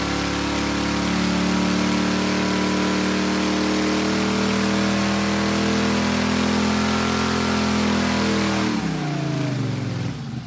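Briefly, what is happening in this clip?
Hot-rodded Briggs & Stratton Vanguard V-twin (long rods, shaved pistons, decked heads, high compression) running wide open on an engine dyno.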